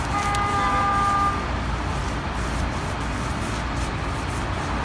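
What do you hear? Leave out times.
Steady rumble of city traffic.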